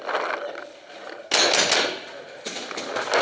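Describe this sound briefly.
Paintball marker shots, sharp pops in two quick groups of three.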